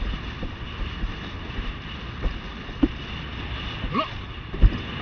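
A windsurf board running over choppy lagoon water: a steady rush of water and wind, with a few low knocks as the hull hits small waves, the loudest about four and a half seconds in, and a short rising squeak just before it.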